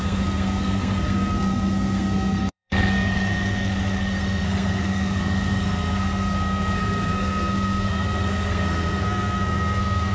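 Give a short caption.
Helicopter in flight.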